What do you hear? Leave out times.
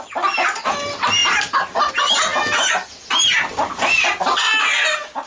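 Young chickens clucking and squawking, many short calls overlapping without a break.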